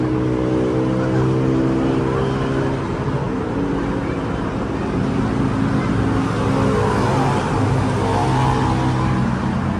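Busy city road traffic: vehicle engines droning steadily, with cars passing.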